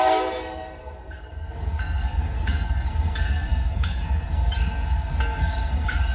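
Norfolk Southern ES40DC-led freight locomotive sounds its air horn in one blast of about a second. About a second in, the locomotive bell starts ringing steadily, about two strokes a second, over the low rumble of the diesel engines.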